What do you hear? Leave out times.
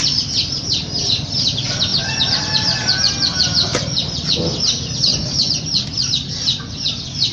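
Chickens clucking.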